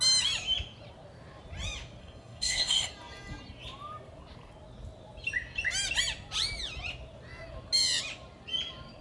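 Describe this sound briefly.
Many high-pitched animal calls, chirps and squawks one after another, several of them rising in pitch.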